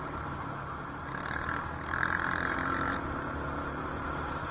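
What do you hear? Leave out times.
Quad bike engine running under way, heard from on board.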